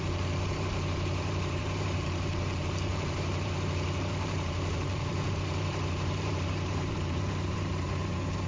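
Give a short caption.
TVR Griffith's Ford small-block V8, fed by a row of downdraft carburettors, running steadily at idle with an even, unchanging note.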